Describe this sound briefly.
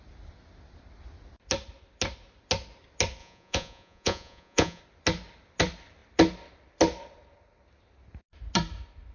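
Hammer driving a nail into a log pole.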